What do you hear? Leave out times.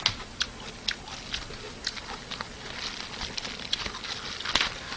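A person eating with his mouth open: wet chewing and lip-smacking, an irregular run of short sharp clicks and crackles, thicker in places.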